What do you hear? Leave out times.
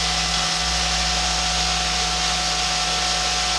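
Brother Speedio S700X1 CNC machining center running a dry cycle program, with no part being cut: a steady machine hum with several held tones, under the hiss of flood coolant spraying inside the enclosure.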